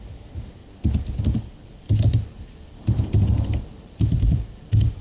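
Typing on a computer keyboard in short bursts about a second apart, with a sharp, louder keystroke near the end.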